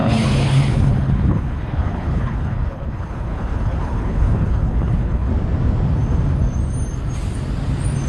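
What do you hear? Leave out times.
Busy city road traffic.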